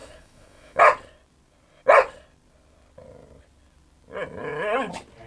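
A dog barking three times, about a second apart, followed by a quieter, wavering sound near the end.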